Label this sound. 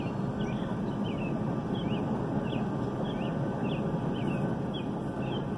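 bird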